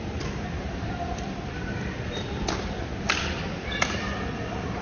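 Badminton rally: sharp knocks of rackets striking the shuttlecock, five in about four seconds, the last two loudest, with some echo from the large hall over a steady background hum.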